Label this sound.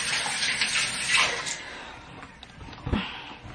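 water tap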